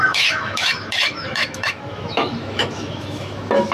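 Wooden spatula stirring raw rice in spiced liquid inside a rice cooker's inner pot, knocking and scraping against the pot in irregular clacks, closest together in the first two seconds and sparser after.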